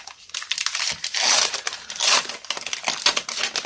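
Crinkling of a Panini Mosaic basketball card pack wrapper handled and pulled apart by hand, in irregular rustles with sharp crackles, loudest about a second and a half and two and a quarter seconds in.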